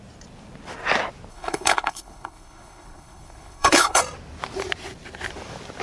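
Folding spork and SOTO Navigator cook pots clinking and knocking against each other as the gear is handled. There are a few light knocks, then the loudest clatter about three and a half seconds in as the spork goes into a pot, and more small knocks after it.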